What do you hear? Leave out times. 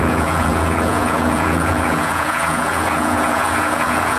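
A diesel passenger train in motion, heard from a carriage window: a steady low engine drone under a continuous rushing noise of wheels and air.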